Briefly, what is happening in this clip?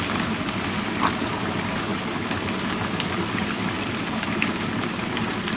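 Leafy greens being picked off their stems by hand.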